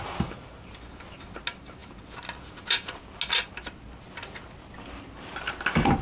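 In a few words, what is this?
axe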